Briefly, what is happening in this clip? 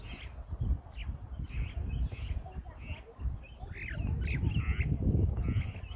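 Birds calling and chirping, short high notes and a few sliding calls scattered throughout, over an uneven low rumble.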